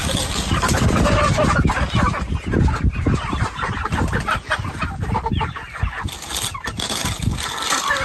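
A small flock of young chickens clucking, with many short calls overlapping.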